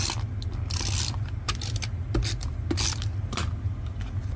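Hands rubbing and sliding a white cardstock panel on a work mat: several short paper swishes and a couple of sharp clicks, over a steady low hum.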